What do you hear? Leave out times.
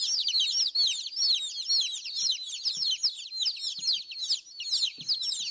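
A brood of baby chicks (a mixed batch of Ameraucana, Silkie bantam, Brahma, New Hampshire Red and Cochin bantam chicks) peeping nonstop, many high, short peeps overlapping into a constant chorus.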